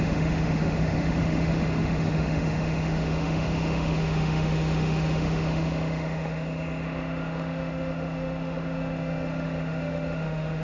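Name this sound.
generator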